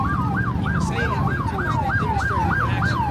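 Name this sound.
siren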